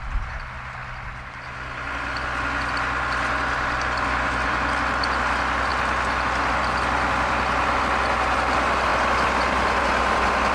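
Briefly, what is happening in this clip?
Ford New Holland 7840 tractor's diesel engine running steadily while it pulls a Fella rotary grass rake.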